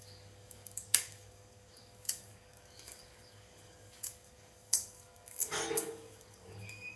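Garlic cloves being peeled by hand with a small kitchen knife: a few sharp, separate clicks as the papery skin is nicked and snapped off, and a longer rustle about five and a half seconds in, over a faint steady hum.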